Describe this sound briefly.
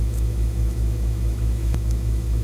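Small egg-shaped plastic makeup containers being handled and twisted open.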